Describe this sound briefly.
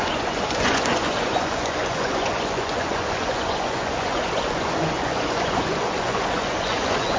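Steady rush of creek water flowing.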